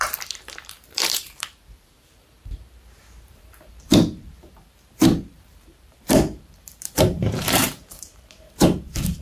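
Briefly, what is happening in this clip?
Thick pink slime with small beads being squeezed and poked with fingers.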